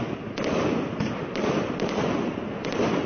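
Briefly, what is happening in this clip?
A Black Label 'Twisted Twins' 200-shot firework cake firing.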